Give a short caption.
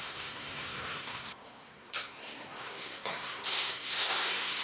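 Egg dosa sizzling in ghee on a flat iron tawa.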